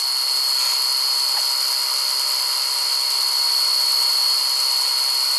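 Bridgeport milling machine running a face mill at about 800 RPM, taking a light facing cut of 10 to 15 thousandths across a cast bronze door-handle stem. It makes a steady high whine over a low hum.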